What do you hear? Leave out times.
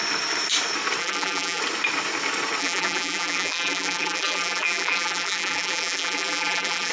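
Food sizzling steadily in the pans on a gas stove, with sharp clicks and clinks of kitchen scissors and tongs as pork belly and toppings are laid on a pot of rice.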